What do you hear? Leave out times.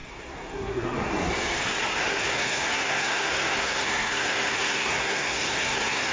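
Electric locomotive and a long rake of passenger coaches passing close along a station platform, rumbling and clattering over the rails.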